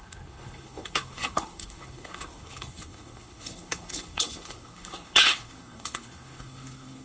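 A metal ladle and a large aluminium cooking pot and lid clinking and knocking: a string of sharp clinks, with one louder ringing clank about five seconds in.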